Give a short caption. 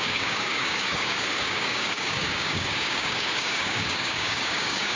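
Heavy tropical-storm rain pouring down steadily.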